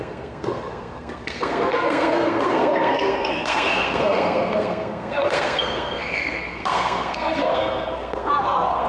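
Badminton rackets striking the shuttlecock in a doubles rally: a string of sharp hits about a second apart from about a second in, echoing in a large hall, with short squeaks from court shoes.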